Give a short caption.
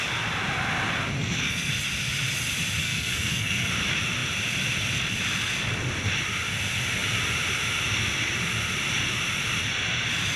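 Freefall wind rushing over a helmet-mounted camera's microphone, a loud steady rush.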